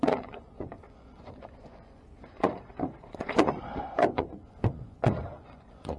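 Irregular sharp knocks and thumps on a boat, about seven hard hits spread over six seconds.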